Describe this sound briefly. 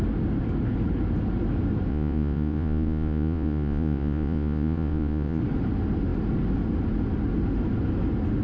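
Cabin noise of a Boeing 737-800 on its landing roll: a loud, steady rumble from the wheels on the runway and the engines.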